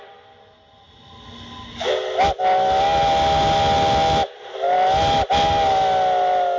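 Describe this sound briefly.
A group of three Lunkenheimer brass steam whistles blown together in a series of about six long blasts. Each blast is a chord of several tones that bends up as the valve opens and sags as it closes, with short toots between blasts and steam hissing in the pauses.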